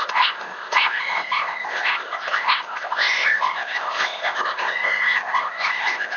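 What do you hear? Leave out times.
Several people at once laughing, chattering and exclaiming over each other, with no single voice standing out.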